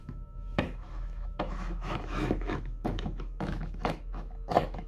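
Plastic Schleich hellhound toy figure walked by hand across a painted play board: a string of irregular light knocks as it is set down again and again, with some scraping as it slides.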